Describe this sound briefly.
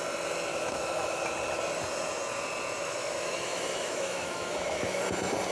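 Electric hand mixer running steadily, its twin beaters working flour into a thick, sticky dough in a glass bowl. A few light clicks sound over the motor's whine.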